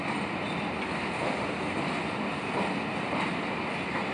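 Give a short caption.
Steady rumbling noise of a steam-hauled passenger train rolling slowly over station pointwork, behind the A1 Pacific locomotive 60163 Tornado.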